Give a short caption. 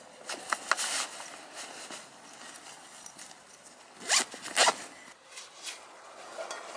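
A canvas backpack being packed and zipped shut: rustling fabric, a zipper pulled in short strokes, and small metal clinks from a tin can and a steel cup.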